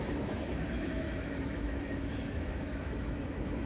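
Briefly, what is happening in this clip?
Freight cars of a Norfolk Southern train rolling steadily past at close range: a continuous rumble and rattle of steel wheels on rail, with wheels squealing on the rail at times and an occasional sharper clank.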